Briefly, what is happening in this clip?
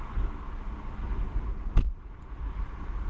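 Wind rumbling on an action camera's microphone high on a billboard, with the steady hiss of highway traffic below.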